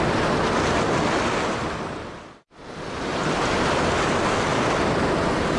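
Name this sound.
ocean waves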